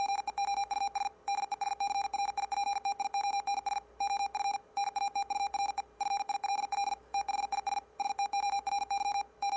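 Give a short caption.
Morse code text at 50 words per minute played through a speaker as a square-wave tone: a very fast stream of dots and dashes on one steady pitch, with short gaps between words.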